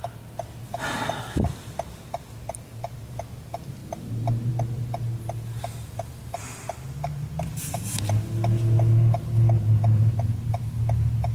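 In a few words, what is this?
hazard lights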